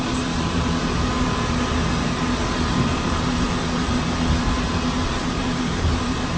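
Fast passenger boat's engines running at full speed, heard inside the cabin: a steady low hum under a constant rush of noise.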